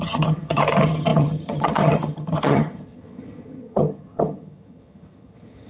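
Small hand tools, among them a hammer, being picked up and handled on a workbench: a run of irregular knocks and rattles for about three seconds, then two sharp clicks about a second later.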